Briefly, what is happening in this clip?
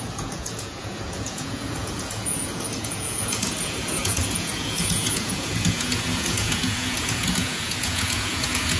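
Model Odakyu 50000 VSE Romancecar train running on its track: rapid, irregular clicking of the wheels over rail joints together with a rushing hiss.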